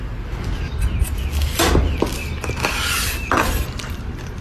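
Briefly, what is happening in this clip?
Cooking utensils knocking on a flat-top griddle.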